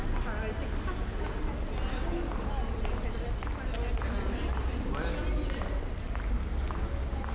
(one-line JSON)
{"title": "Place de l'Université, Aix-en-Provence - early evening ambience", "date": "2014-01-06 17:30:00", "description": "ambience at Place de l'Université on a Monday early evening\n(PCM D50, OKM2)", "latitude": "43.53", "longitude": "5.45", "altitude": "214", "timezone": "Europe/Paris"}